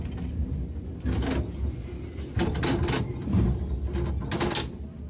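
A vintage tram running: a steady low rumble with irregular metallic clanks and knocks, the loudest about three and a half seconds in, easing off near the end.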